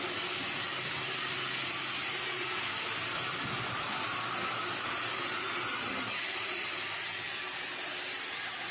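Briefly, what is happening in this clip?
Bridge saw's large water-cooled diamond blade cutting through granite slab: a loud, steady hissing grind, with a faint low hum from the machine underneath.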